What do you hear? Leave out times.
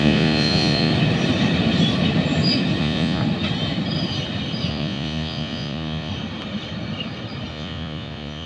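Long goods train of open box wagons rolling past, its wheels rumbling and clattering steadily on the rails.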